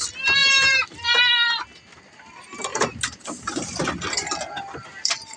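Goats bleating twice in quick succession, two steady calls of about half a second each, followed by irregular clicks and knocks of hooves shuffling on a slatted wooden floor. A brief hiss opens the sound.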